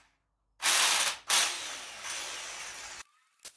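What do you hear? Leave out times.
Electric impact wrench hammering in short bursts on the 19 mm flywheel bolts of a BMW M52 engine; the bolts are in very tight and resist loosening.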